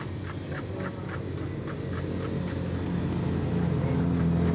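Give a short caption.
An engine running.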